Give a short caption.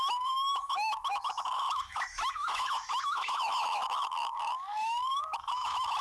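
Green pigeon (punai) lure call.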